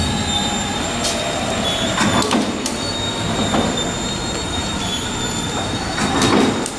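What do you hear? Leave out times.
Three-lane sachet packaging machine running: a steady high-pitched whine over a constant mechanical clatter of rollers and sealing jaws.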